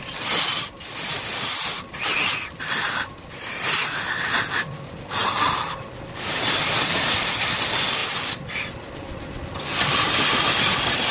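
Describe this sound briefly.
A turning tool cutting into wood spinning on a large wood lathe.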